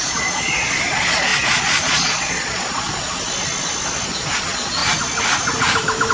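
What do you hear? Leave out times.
Birds chirping over a steady high insect trill.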